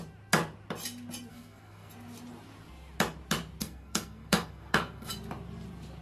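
A knife striking a rohu fish lying on a wooden log chopping block as its scales are knocked off, giving sharp knocks against the wood. There are three near the start, then a quicker run of about seven from about two and a half seconds in.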